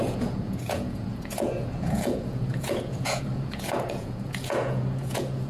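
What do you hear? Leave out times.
Kitchen knife chopping long beans on a plastic cutting board.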